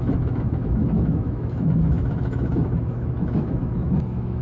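Running noise inside a Meitetsu 1000 series Panorama Super electric train in motion: a steady low hum with uneven knocks.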